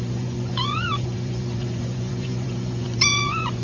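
A very young kitten mews twice: a short high-pitched mew that rises and falls about a second in, and a slightly longer level one near the end. A steady low hum runs underneath.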